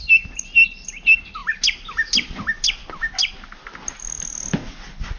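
Birds chirping and singing: a short chirp repeated about twice a second, then a run of quicker falling notes, and a brief high thin note about four and a half seconds in.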